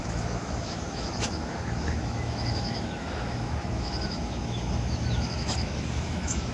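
Cricket-like insect chirping in short trills of a few pulses, repeating about once a second, over a steady low outdoor rumble. Faint whistles and a few sharp chirps come near the end.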